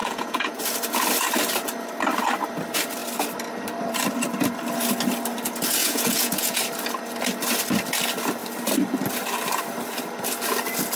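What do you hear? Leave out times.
Groceries being put away into a refrigerator and freezer: irregular knocks and clicks of packages, bottles and containers set on shelves and against the door, with rustling packaging, over a steady hum.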